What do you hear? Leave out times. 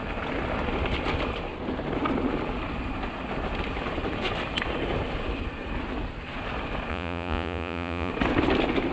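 Mountain bike riding down a trail: a steady rush of wind and tyre noise over the ground, broken by frequent short knocks and rattles from the bike and the camera mount.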